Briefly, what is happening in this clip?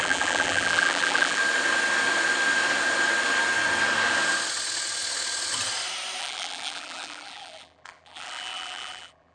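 Milling machine spindle running and an end mill cutting metal: a steady high whine over a hiss of cutting noise.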